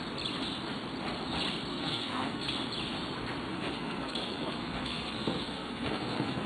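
Horse's hoofbeats on soft ground, coming irregularly over a steady outdoor background noise.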